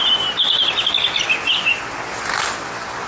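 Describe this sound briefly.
Woodland songbirds chirping and calling in many short overlapping high phrases and trills, over a faint steady hiss.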